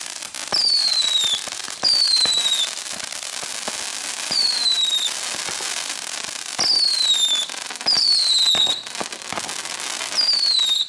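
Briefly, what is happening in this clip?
Consumer fireworks from a Diamond Fireworks Silver selection box going off.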